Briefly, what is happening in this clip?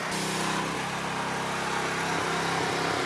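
Small engine of a gas-powered pressure washer running steadily, with the hiss of spray.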